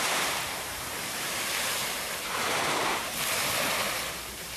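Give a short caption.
Surf washing onto a sandy beach.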